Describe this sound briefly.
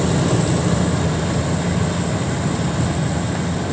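Rice combine harvester running steadily while it harvests: its engine and threshing gear make a dense mechanical rumble with a thin, steady high whine, slowly getting quieter as the machine moves away.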